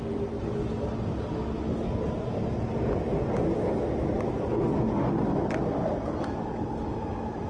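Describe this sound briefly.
Interior running noise of a Kawasaki C151 metro train in motion: a steady rumble of wheels on rail with a low steady hum.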